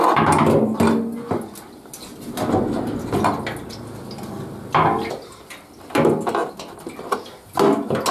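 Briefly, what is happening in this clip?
Handling noises of a motorcycle fuel tank being lowered and worked onto the frame: scattered light knocks, clicks and clatter of the tank against the frame and fittings, between soft rubbing and rustling.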